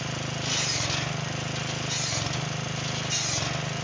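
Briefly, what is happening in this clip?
Petrol-engine table circular saw.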